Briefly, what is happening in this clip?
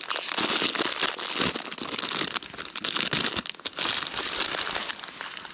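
A plastic bag of dry pasta crinkling as it is opened and handled.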